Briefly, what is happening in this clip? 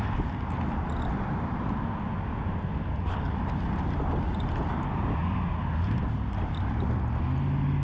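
Steady wind rumbling on the microphone.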